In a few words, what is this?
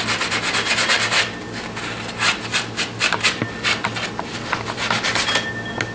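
file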